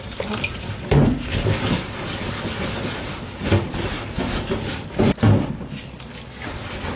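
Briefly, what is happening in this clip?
Gloved hands rubbing and squeezing damp glutinous rice flour against a stainless steel bowl, working water into dry flour for rice-cake dough: a steady scraping, with a few sharp knocks.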